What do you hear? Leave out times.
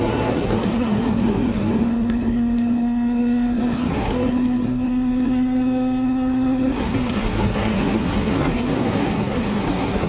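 BMW 525i E34's M50B25TU 2.5-litre straight-six engine pulling the car along, heard from inside the cabin over steady road and tyre noise.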